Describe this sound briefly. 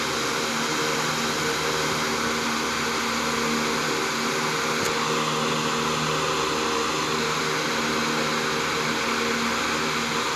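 A steady mechanical hum with hiss, holding several low tones without change.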